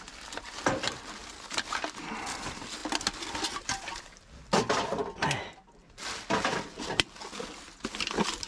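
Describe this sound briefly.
Plastic garbage bags crinkling and rustling as rubbish is shifted by hand, with irregular clatters of cans and bottles among the trash.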